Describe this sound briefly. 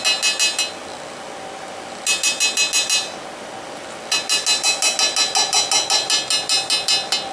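Indian ringneck parakeet rapidly tapping its beak against a stainless steel jug.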